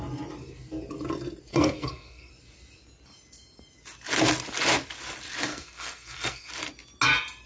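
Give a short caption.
A metal spoon stirring cooked rice in an aluminium pot.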